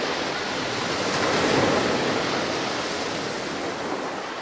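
Sea surf washing on the shore: a steady rush that swells to a peak about two seconds in, then slowly eases off.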